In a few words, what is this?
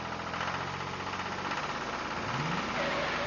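tractor engine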